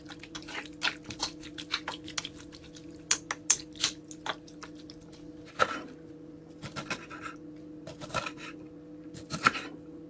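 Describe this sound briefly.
A kitchen knife cutting on a wooden cutting board: irregular cuts through soft aged kimchi.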